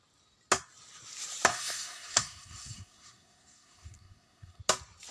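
About six irregular sharp knocks, the loudest about a second in, with a rustling hiss between them in the middle of the stretch.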